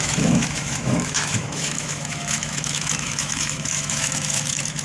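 Bubble-wrap packaging crinkling and crackling as it is handled, a run of small irregular crackles and clicks.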